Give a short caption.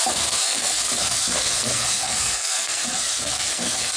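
Green masala paste with coriander and turmeric sizzling in hot oil in a non-stick wok, stirred and scraped with a spatula. The hiss is steady and slowly grows quieter.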